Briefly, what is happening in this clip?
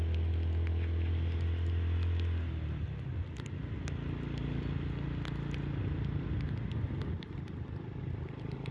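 Motorbike engine running as the bike is ridden.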